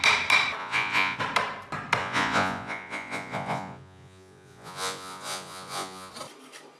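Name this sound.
chisel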